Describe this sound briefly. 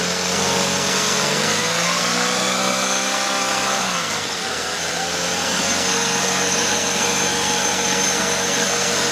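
Toyota Hiace 2.7-litre four-cylinder petrol engine running, revved up and held at a steady raised speed for long stretches.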